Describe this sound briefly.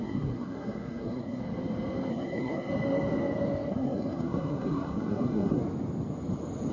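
Class 377 Electrostar electric multiple unit pulling away.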